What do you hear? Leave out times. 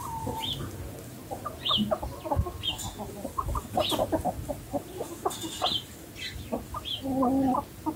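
Salmon Faverolles chickens clucking faintly in short scattered calls.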